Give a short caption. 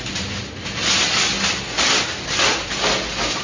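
Kitchen work sounds from paratha-making: a series of short rustles and clatters.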